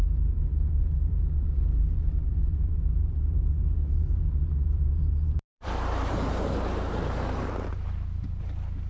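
UAZ Patriot driving, a steady low rumble of engine and road noise. About five and a half seconds in it cuts out for a moment, then a loud rushing hiss lasts about two seconds before a quieter steady engine rumble.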